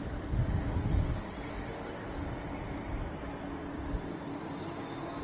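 A Bombardier E-class tram passing close by: a steady high-pitched whine over the low rumble of its wheels on the rails, the whine fading near the end.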